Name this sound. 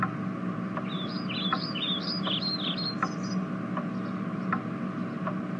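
ticking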